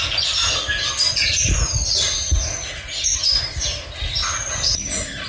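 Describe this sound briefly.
Red-faced and sea green parrot finches calling together: a busy, continuous run of short high-pitched chirps mixed with brief thin whistles.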